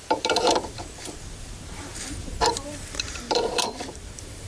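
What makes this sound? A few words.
cordless drill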